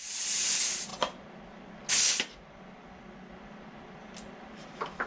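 Pneumatic rivet squeezer cycling on compressed air as rivets are set in an aluminium rudder rib and skin: a hiss of about a second, a click, then a short, loud burst of air about one and a half seconds in, followed by a few light clicks of the tool.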